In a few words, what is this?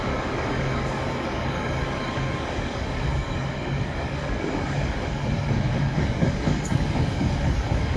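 freight train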